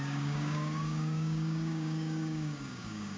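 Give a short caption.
Off-road Jeep engine revving hard under load while stuck in deep mud.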